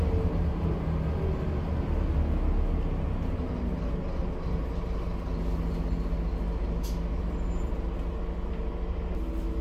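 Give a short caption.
Scania N230UD double-decker bus's five-cylinder diesel engine running on the road, its pitch rising and falling several times as it accelerates and changes gear.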